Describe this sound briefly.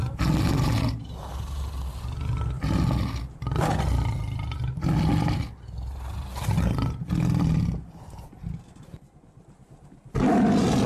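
Wind buffeting the microphone of a moving motorcycle in loud, irregular gusts that drown out most other sound.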